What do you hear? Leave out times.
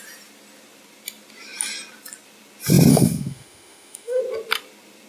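Computer mouse clicks and keyboard key presses, short and irregular.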